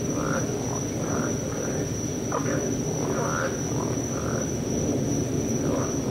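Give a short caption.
Night chorus.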